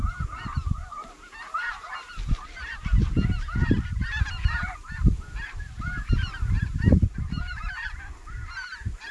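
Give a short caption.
A large flock of snow geese calling, a dense, continuous chorus of short, high yelping calls. Low rumbles of wind on the microphone swell up several times.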